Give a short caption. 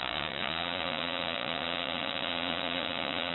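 John Deere four-wheel-drive tractor's diesel engine running at steady revs with its wheels sunk in mud.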